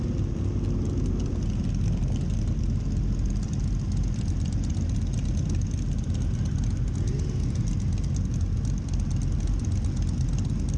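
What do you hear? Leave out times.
Motorcycle engines running as a large group of motorbikes rides slowly together, heard from one of the bikes, with the rider's own engine close by. The sound is steady and loud.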